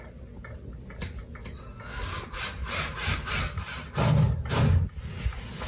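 Hampton Bay Littleton ceiling fan, which has a broken blade, spinning with faint ticking that turns into a rhythmic rubbing about three times a second, with two louder rubs about four and five seconds in.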